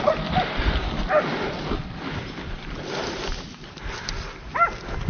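Podenco hunting dogs giving short yips and barks several times, with a brief higher yelp about four and a half seconds in.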